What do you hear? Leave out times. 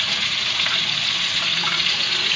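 Floured chicken pieces deep-frying in hot oil in a wok, with a steady sizzle and dense crackle.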